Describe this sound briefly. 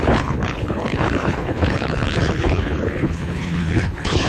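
Motocross bike engines revving on the track, heard through heavy wind rumble on the microphone.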